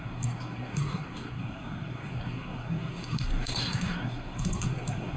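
Scattered faint clicks of a computer mouse and keyboard over a low steady hum, with a sharper click about three and a half seconds in.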